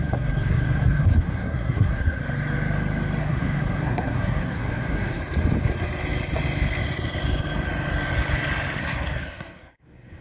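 Car engine running and tyres crunching on gravel as a sedan pulls out through a gate and drives off, a steady low rumble that cuts out abruptly shortly before the end.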